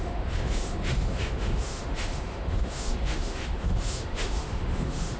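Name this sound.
footsteps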